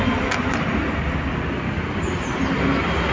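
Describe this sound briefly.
Steady low rumble and hiss of background noise, with a few faint clicks.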